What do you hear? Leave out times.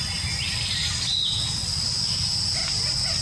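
Small birds chirping in quick, repeated short notes.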